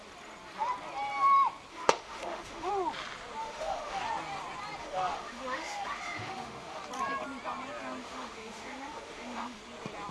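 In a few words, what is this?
crowd chatter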